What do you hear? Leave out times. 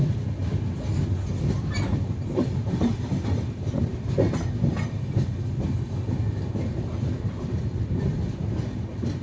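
Passenger train running, heard from an open carriage doorway: a steady low rumble of wheels on rail.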